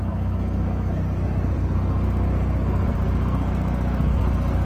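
Craftsman II garden tractor's small engine running steadily as the tractor is driven along the trailer deck.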